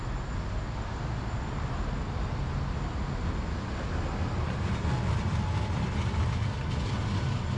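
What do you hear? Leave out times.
A city tram and street traffic running alongside the footpath.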